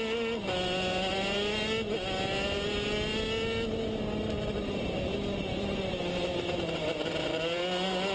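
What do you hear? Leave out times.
Racing kart engine heard from a camera mounted on the kart at speed, its pitch repeatedly climbing as it accelerates and dropping as it slows for corners.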